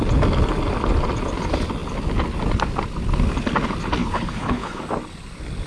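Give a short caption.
Mountain bike riding down a dirt trail: wind on the chest-mounted camera's microphone and a rumble of tyres over the ground, with sharp clicks and rattles of the bike over bumps.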